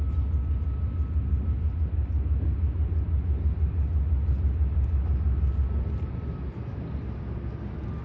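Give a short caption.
Diesel locomotive engine running as it pulls a cut of freight cars.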